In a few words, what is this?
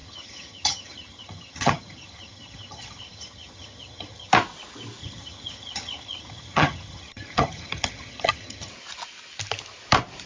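chopping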